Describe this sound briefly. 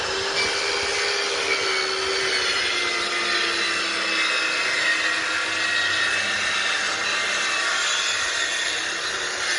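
Stanley circular saw running under load as it rips film-faced plywood along a clamped straightedge, its motor pitch sagging slightly and recovering during the cut.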